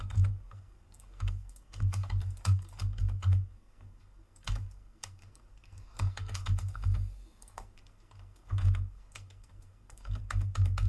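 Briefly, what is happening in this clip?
Computer keyboard typing in short bursts of rapid keystrokes with pauses between, each burst carrying dull thuds under the clicks: shortcut keys being pressed while modeling in Blender.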